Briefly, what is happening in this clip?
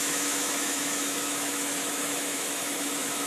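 Motor-driven grain-handling machinery running with a steady hum.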